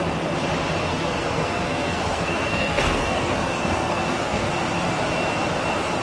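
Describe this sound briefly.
Jet engines of an Airbus A320-family airliner at taxi idle: a steady rumble with a high, even whine.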